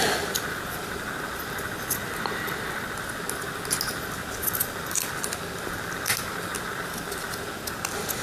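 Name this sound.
lock cylinder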